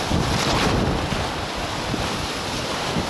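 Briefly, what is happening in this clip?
Wind buffeting the action camera's microphone, mixed with rushing and splashing water as the kiteboard cuts through choppy waves.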